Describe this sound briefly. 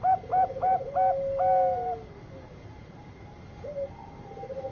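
Zebra dove (perkutut, Bangkok type) singing: a quick run of about nine clear, evenly spaced coos ending in one longer held note.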